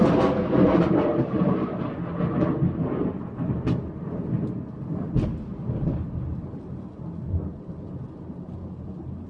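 A very loud, close crack of thunder just after the start, going over into a rumble with a couple of further claps about three and five seconds in, then slowly dying away over about ten seconds, with steady rain falling underneath.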